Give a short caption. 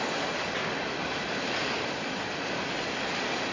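BNSF coal train's hopper cars rolling past with wheels clattering over the rail joints.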